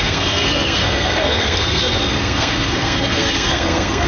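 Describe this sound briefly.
Busy street traffic.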